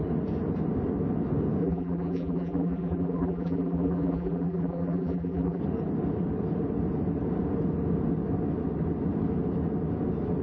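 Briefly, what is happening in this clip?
Steady cabin noise inside an Airbus A320 in flight: the jet engines' drone and the rush of air past the fuselage. The sound is deep and even, with no change.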